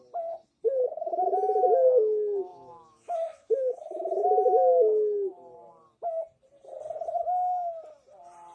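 Barbary dove (puter) cooing: three long, rolling coos about three seconds apart, with short notes between them.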